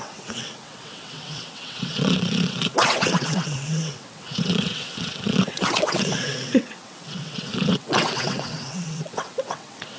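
A sleeping dog snoring noisily, one snore every couple of seconds.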